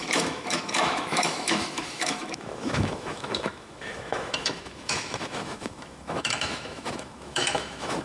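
Trolley jack being pumped, its handle strokes giving a regular metallic clicking about twice a second. After a low thud, a wheel brace clicks and clanks in short bursts on the wheel nuts as they are undone.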